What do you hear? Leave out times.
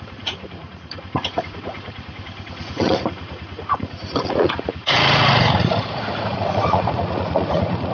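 Knocks and clanks from handling an ATV's snow plow blade.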